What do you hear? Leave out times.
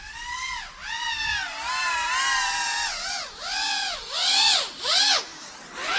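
GEPRC FPV drone's motors and propellers whining in flight, the pitch rising and falling with the throttle.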